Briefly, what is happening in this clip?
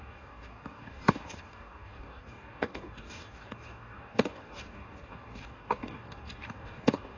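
Tennis baseline rally on a hard court: sharp pops of the racket striking the ball.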